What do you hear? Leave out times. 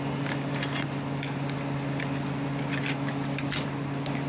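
Steel plates and friction clutch plates of a Ford 8F40 automatic transmission clutch pack being stacked by hand into the clutch drum, giving scattered light metallic clinks and clicks, over a steady hum.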